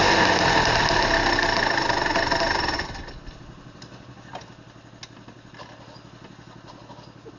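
Two-stroke kart engine running at low revs with a light rattle, fading as the kart coasts, then cutting off abruptly about two and a half seconds in as it is switched off. A few faint clicks follow.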